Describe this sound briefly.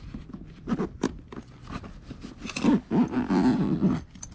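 Nylon tool-backpack zipper dragged along a stuffed pocket in several short, uneven pulls, with clicks from the teeth and pull. The zipper is straining against the overfull bag.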